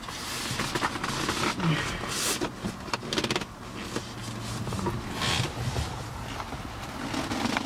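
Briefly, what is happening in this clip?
Fabric seat cover being pulled and stretched over a truck seat back by hand: irregular rustling and scraping of cloth against the seat.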